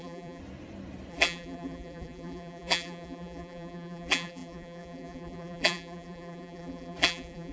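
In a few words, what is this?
metronome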